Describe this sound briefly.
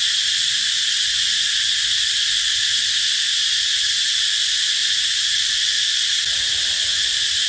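Steady high-pitched chorus of insects, several constant pitches held without a break.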